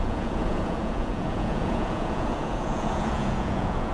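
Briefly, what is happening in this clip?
Steady road noise of a car driving: a continuous, even rush of tyres on the road and engine.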